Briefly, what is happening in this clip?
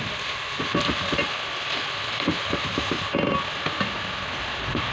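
Chopped onions sizzling in hot oil in a pot, stirred with a silicone spatula. Many sharp knocks and taps come from the spatula against the pot and chicken pieces going in.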